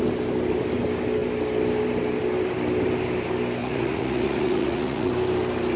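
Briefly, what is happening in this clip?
Motorboat engine running steadily at a constant pitch while the boat cruises, over a steady rush of water and wind noise.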